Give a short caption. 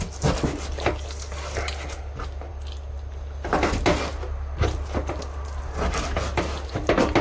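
Scattered knocks and taps from handling raw meat with a kitchen knife on a cutting board.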